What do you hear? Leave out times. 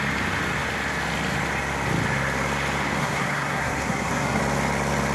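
Lamtrac LTR6125 tracked forestry carrier running under steady load, its Denis Cimaf 180D mulcher head spinning and grinding through standing saplings and brush.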